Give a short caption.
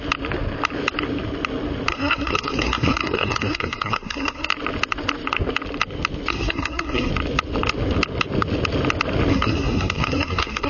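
Chest-mounted camera rattling and banging against its mount in rapid, irregular clicks as a mountain bike runs down a bumpy dirt singletrack, over a steady rush of wind and tyre noise.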